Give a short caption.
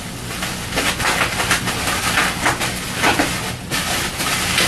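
Stiff plastic clamshell packaging being cut and pried open with a knife: an irregular series of short crackles and scrapes.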